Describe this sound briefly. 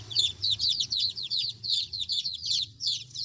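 Baby chicks peeping.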